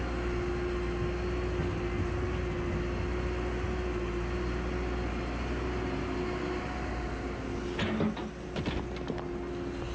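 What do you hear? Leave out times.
Caterpillar 314E LCR excavator's diesel engine running steadily with a steady whine over it as the boom and bucket move.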